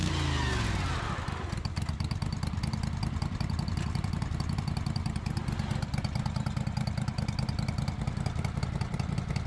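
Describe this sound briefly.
Off-road lawn tractor engine working under load.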